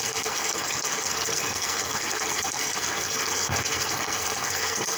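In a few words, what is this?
simmering pan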